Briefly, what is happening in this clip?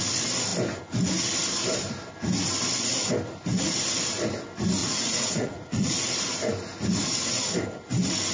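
AnaJet mPower direct-to-garment printer running through its print passes.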